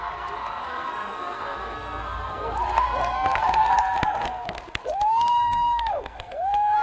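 Audience cheering and applauding. About two and a half seconds in, loud high whoops and screams rise above the clapping, among them one long held call near the middle.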